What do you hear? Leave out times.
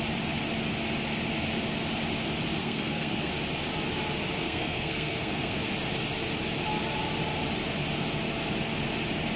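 Diesel engine of a stationary passenger train idling, a steady hum and drone.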